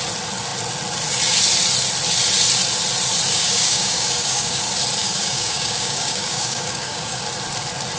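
Cucumber and tofu stir-fry sizzling steadily in a wok, a little louder for a few seconds near the start while it is turned with a spatula.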